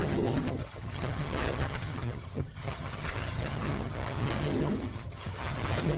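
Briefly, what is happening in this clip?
Forest elephants splashing and churning shallow water and mud with their trunks, blowing down into it to stir up the mineral-rich mud.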